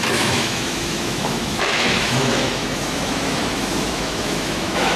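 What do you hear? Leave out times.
Steady workshop background noise, with a handful of sharp knocks and bangs scattered through it.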